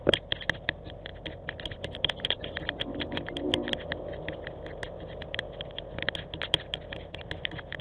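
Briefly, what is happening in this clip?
Dense, irregular patter of small sharp ticks, typical of raindrops striking an outdoor camera's housing and microphone, over a steady background hiss.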